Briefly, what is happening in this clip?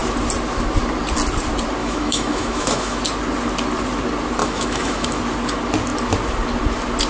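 Eating rice and mutton curry by hand: fingers squish and mix rice on a plate, with chewing, making irregular small clicks and squishes.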